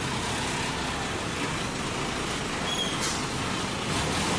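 A truck's engine running close by in traffic on a flooded road: a steady low drone under a dense, even wash of noise.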